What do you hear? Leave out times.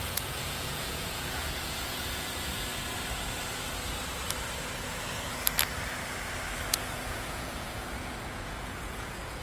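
Steady outdoor traffic rumble, strongest in the low end.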